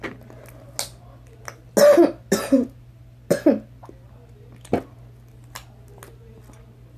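A girl coughing: a run of short harsh coughs about two to four seconds in, then one more about five seconds in, with a few faint soft clicks between them.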